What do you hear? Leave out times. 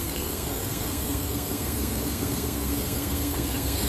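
Laser tube cutting machine cutting a metal tube: a steady hiss and machine hum.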